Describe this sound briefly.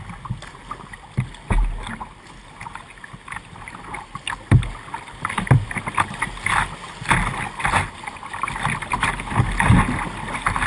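River current rushing and splashing against the bow of a plastic Dagger Mamba 8.1 whitewater kayak, picked up by a camera mounted on its deck.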